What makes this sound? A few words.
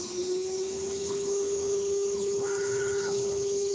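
CNC router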